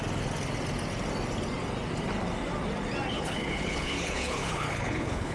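Busy street traffic: motorcycle engines running as bikes ride close past, loudest about four and a half seconds in, over a steady low rumble.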